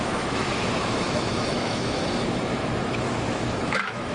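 Royal Master TG-12x4 centerless grinder running, with a steady water-like rush of coolant flooding over the grinding wheel and part and a higher hiss that fades about two and a half seconds in. A single sharp click comes about four seconds in.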